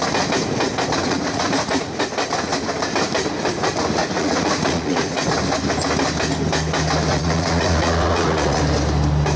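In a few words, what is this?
train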